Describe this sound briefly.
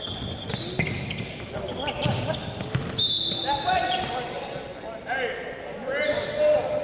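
Basketball being bounced on a hardwood gym floor, with indistinct voices of players and onlookers calling out, echoing in a large hall.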